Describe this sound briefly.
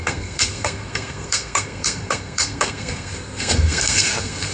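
Sharp plastic clicks of fingernails and fingertips on the handle and buttons of a 2-in-1 hair straightener brush, about a dozen in a quick irregular run.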